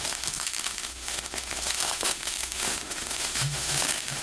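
Packaging crinkling and tearing in irregular handfuls as a tightly taped-up item is unwrapped by hand.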